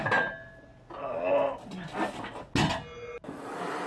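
Loaded barbell tipping off to one side, its iron weight plates sliding off and clanging onto the floor. Several metal clanks and crashes, the loudest near the end.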